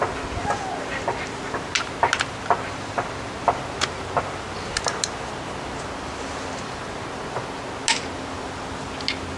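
About a dozen sharp knocks and clicks with uneven gaps, the loudest about eight seconds in. They are hammering from house construction, mixed with the metal clink of a socket and breaker bar on the KA24DE's cylinder-head bolts as the bolts get their final 90-degree turn.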